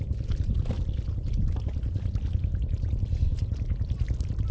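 Water splashing and trickling, with many small irregular splashes and drips over a steady low rumble.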